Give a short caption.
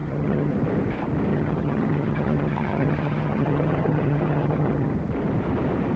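Artillery barrage on a 1940s film soundtrack.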